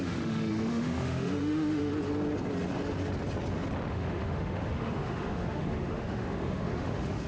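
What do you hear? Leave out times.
Sand rail engine running loud and hard, its pitch rising and falling in slow waves as the throttle is worked over the dunes.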